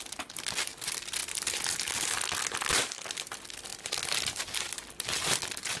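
Clear plastic bags holding plastic model-kit runners crinkling as they are lifted and shuffled by hand, with one sharper crackle about two and a half seconds in.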